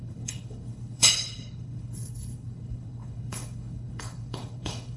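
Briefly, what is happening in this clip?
Eating at close range.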